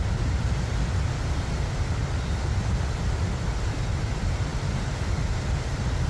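Horseshoe Falls' water plunging into the gorge: a steady, deep rushing rumble with a hiss above it and no break.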